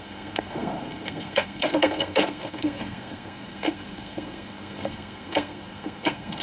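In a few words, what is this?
soldering work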